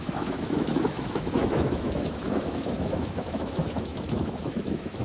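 Heavy rain pouring down in a thunderstorm, with a long rolling rumble of thunder.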